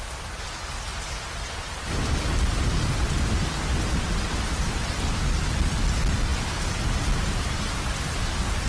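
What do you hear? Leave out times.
Heavy, steady rain with deep rolling thunder rumbling underneath.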